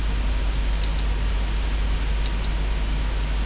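A few faint, scattered computer-mouse clicks over a steady low hum and hiss of the recording.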